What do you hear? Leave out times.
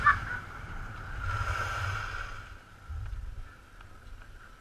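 Rushing wind over a helmet-mounted camera and telemark skis scraping over hard-packed, tracked piste snow during a fast run.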